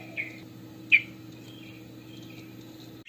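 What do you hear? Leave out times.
Ruby-throated bulbul (kutilang emas) singing in short bursts of quick sweeping whistled notes.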